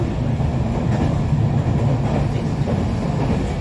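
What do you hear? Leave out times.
JR Kyushu 817 series electric train running at speed, heard from inside the car: a steady low rumble of wheels on rail.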